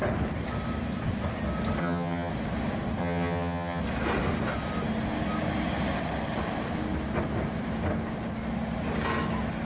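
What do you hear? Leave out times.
Diesel engines of a Caterpillar excavator and a skid-steer loader running steadily while a building is demolished.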